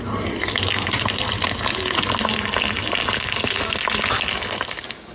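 Eggs frying in hot oil in a frying pan, sizzling with dense crackling and spitting. It stops a little over four and a half seconds in.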